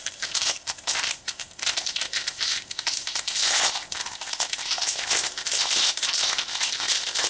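Plastic wrapping crinkling and crackling in irregular bursts as an acrylic figurine is unwrapped and handled, with a louder crackle about three and a half seconds in.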